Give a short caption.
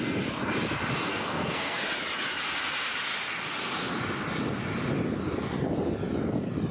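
KingTech K-45G2 kerosene model jet turbine at high power as the Mini Avanti S takes off and climbs away.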